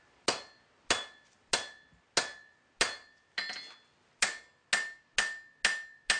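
Blacksmith's hand hammer striking hot horseshoe steel on an anvil, putting a notch between the blade and handle of a letter opener. About thirteen ringing blows, each with a metallic ring that ringing on briefly, at a steady pace of under two a second that quickens a little after the middle.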